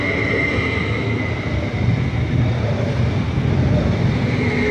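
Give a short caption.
Red DB Regio electric multiple-unit train rolling past along a station platform.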